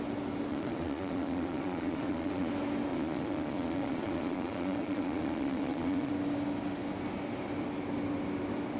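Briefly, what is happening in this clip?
Steady drone of heavy machinery in a steel tube-drawing plant: an electric-drive hum with one strong, even tone.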